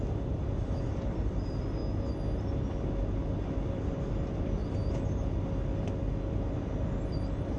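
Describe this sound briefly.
Wirtgen asphalt milling machine running steadily under load: its diesel engine and cutting drum grinding along an asphalt dike, a dense rumble with a steady whine over it.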